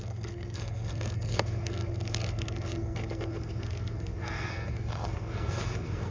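Footsteps through dry grass and brush, with irregular rustling and crackling over a steady low hum.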